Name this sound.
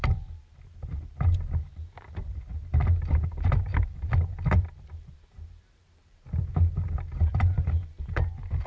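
wind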